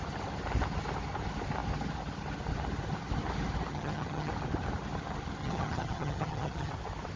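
Ohlson 8:8 sailing yacht motoring under its inboard engine, which runs steadily at low speed.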